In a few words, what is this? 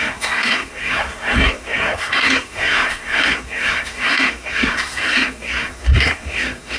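English wheel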